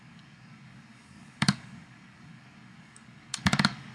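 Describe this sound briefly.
Computer mouse clicking.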